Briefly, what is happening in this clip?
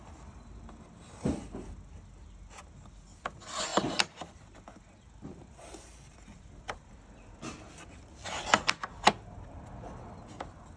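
Scattered light scrapes and taps as a wooden trim piece is handled against weatherboard and marked with a pencil.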